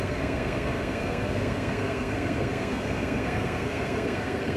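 Steady low rumble of a car's engine and tyres on a paved road, heard from inside the moving car's cabin.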